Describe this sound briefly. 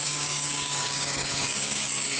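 Electric angle grinder spinning up and cutting into a thin perforated stainless-steel cutlery caddy, a bright grinding hiss over the steady motor hum. The cutting breaks off and resumes several times as the grinder is lifted and put back to the metal.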